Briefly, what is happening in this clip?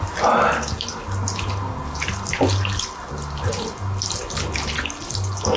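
Squid ink spaghetti being tossed and stirred in a plate with wooden chopsticks: wet, sticky noodle sounds with many small clicks of wood on the plate, and a few louder bursts of mixing.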